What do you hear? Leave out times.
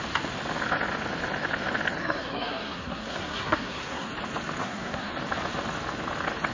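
Ramen broth boiling hard in a pot: a steady bubbling hiss with scattered small pops and clicks as chopsticks lift and loosen the noodle block.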